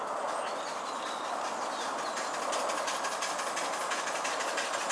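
A 7¼-inch gauge miniature steam locomotive hauling a passenger train draws nearer on the track, a steady rolling noise with rapid clicking that grows stronger in the second half.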